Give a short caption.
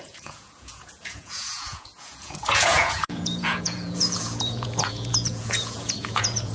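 Pug making small dog noises: scattered soft sounds.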